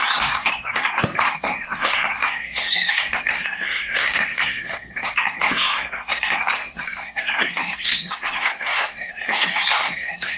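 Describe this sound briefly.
Footsteps on a tiled floor with plastic carrier bags rustling as they swing, an irregular run of small clicks and crinkles, with faint voices in the background.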